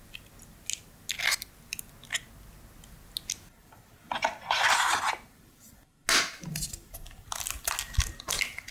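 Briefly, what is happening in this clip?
Brown eggs cracked and their shells pulled apart by hand, with sharp cracks and shell crunching, the whites separated into a glass bowl, several times over.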